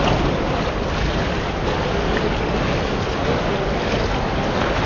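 Steady rushing water noise of an indoor swimming pool, with water lapping along the pool edge and overflow gutter.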